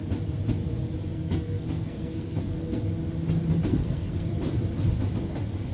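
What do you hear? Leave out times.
EPL9T electric commuter train rolling along, its wheels clacking irregularly over rail joints and points with a continuous rumble.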